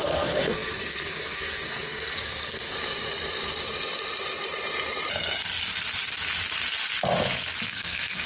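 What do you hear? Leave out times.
Diced boiled potatoes and tomato purée sizzling in hot oil in a non-stick pan, with a spatula scraping and stirring them now and then.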